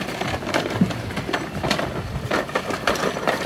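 Hard plastic wheels of two children's ride-on toy bikes rolling over dirt and concrete, a continuous irregular crackle of small clicks and scrapes.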